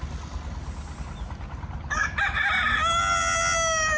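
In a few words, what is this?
rooster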